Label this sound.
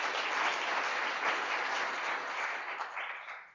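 applause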